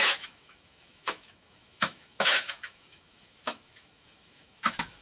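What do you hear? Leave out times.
Hand tools at work setting plaster beacons in mortar on a brick wall: irregular sharp clacks, taps and short scrapes, coming in clusters with short lulls between.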